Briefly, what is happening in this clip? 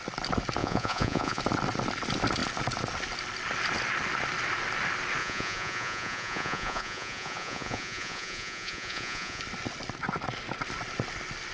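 Mountain bike rolling along a paved trail: a steady rushing of tyre and wind noise, with many quick clicks and rattles from the bike over bumps.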